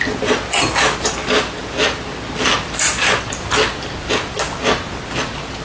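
Close-up eating sounds from a seafood mukbang: a run of small, sharp clicks and wet smacks, irregular, a few each second.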